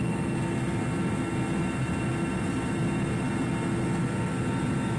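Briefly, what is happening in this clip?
Helicopter engines and rotor heard from inside the cabin during takeoff and climb: a loud, unbroken drone with a steady high whine on top.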